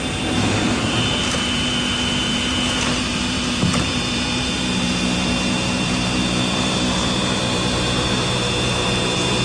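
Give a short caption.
Lectra automated cutter's reciprocating knife cutting through a 34-ply stack of Endumax, the blade vibrating at 3000 strokes a minute.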